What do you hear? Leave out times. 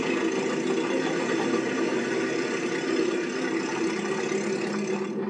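Steady, unchanging mechanical running noise like an engine.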